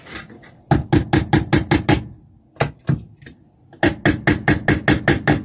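Small hammer tapping panel pins through thin tin-can metal into a block of wood, in quick runs of sharp, ringing taps at about seven a second. There is one run about half a second in, a couple of single taps, then a longer run near the end.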